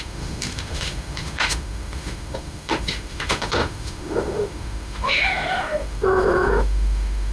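Birman kittens playing on a cat tree: a few sharp knocks, then a kitten gives two short cries about five and a half and six and a half seconds in.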